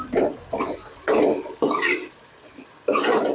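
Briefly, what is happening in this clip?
Steel ladle stirring and scraping onion-tomato masala around a stainless steel wok, a run of short, irregular scrapes and knocks against the metal.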